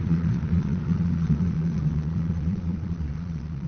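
Steady low rumble of engine and road noise heard from inside a moving taxi's cabin, easing slightly near the end.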